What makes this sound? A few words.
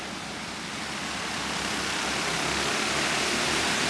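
go-kart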